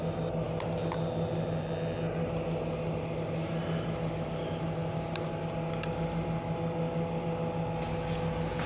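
Steady low electrical or ventilation hum with a few constant tones, the room tone of an indoor space, broken by a few faint short clicks.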